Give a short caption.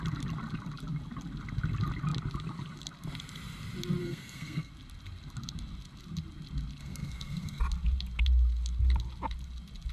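Scuba diver breathing underwater through a regulator, with long stretches of gurgling exhaled bubbles.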